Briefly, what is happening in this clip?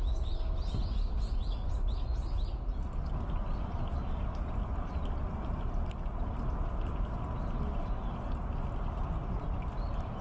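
Water trickling steadily from a bamboo spout into a stone water basin.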